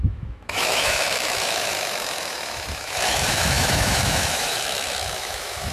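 Electric jigsaw fitted with a sandpaper-covered wooden stick in place of its blade, switched on about half a second in and running with the stick moving up and down. It surges louder about three seconds in, then slowly eases off. A few low knocks come before it starts.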